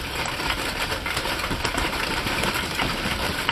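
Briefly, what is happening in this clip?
Hail and rain drumming densely, a rapid patter of many small hits that grows steadily louder.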